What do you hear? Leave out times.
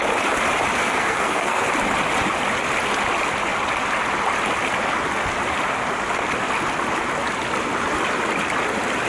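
Shallow mountain stream rushing over rocks close by, a steady water noise.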